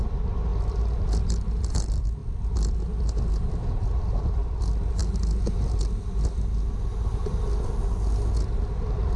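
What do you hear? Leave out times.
Wind rushing over the microphone of a camera on a racing bicycle at speed: a steady low rumble, with scattered light clicks and ticks.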